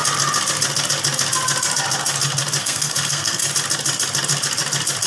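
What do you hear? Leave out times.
Black gold-decaled sewing machine running at a steady fast pace, stitching a long straight seam.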